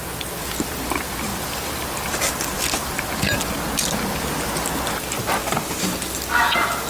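Metal fork scraping and tapping on a ceramic plate while picking up rice and beans, with small clicks throughout and one sharp clink about halfway through.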